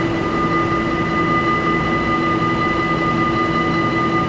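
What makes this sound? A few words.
crossing bells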